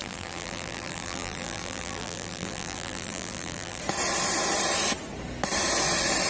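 Siruba 747 overlock sewing machine running at high speed in short bursts as fabric is fed through it: a run ending just after the start, then two runs of about a second each, about four and five and a half seconds in, with a brief stop between them. A steady background hum of the sewing floor lies under the gaps.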